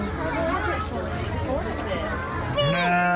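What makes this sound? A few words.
livestock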